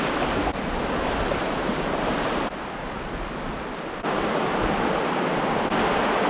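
Fast, shallow water of the Virgin River rushing over rocks in a steady wash of noise, its level jumping abruptly up or down a few times.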